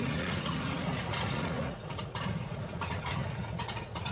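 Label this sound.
engine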